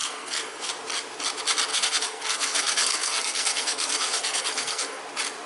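A metal spoon scraping ground buckwheat around a fine stainless-steel mesh sieve to sift it into flour. It makes a faint, rhythmic rasping, about three strokes a second.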